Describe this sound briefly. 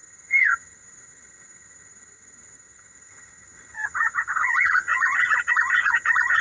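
Green pigeons (punai) calling: a few short, loud whistles falling in pitch.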